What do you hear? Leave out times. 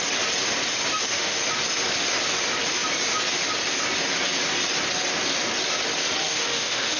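Automatic barbed wire making machine running: a loud, steady, rapid mechanical clatter.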